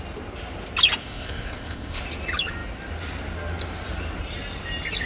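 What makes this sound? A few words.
budgie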